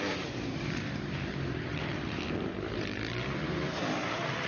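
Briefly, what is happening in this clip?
Motocross bike engines revving hard, their pitch rising and falling again and again as the riders accelerate, shift and back off.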